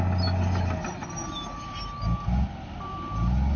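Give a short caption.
Komatsu crawler bulldozer's diesel engine running steadily under load while pushing earth.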